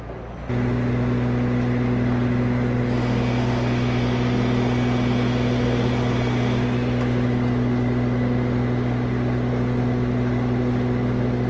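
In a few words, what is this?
machinery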